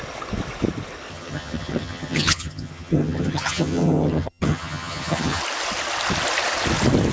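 Wind buffeting the microphone in low gusts, over the hiss and splash of water in a shallow rocky stream. The sound drops out for an instant about halfway through.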